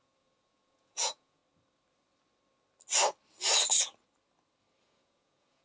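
Cat sneezing four times: one faint sneeze, then about two seconds later three louder sneezes in quick succession, the last two nearly run together.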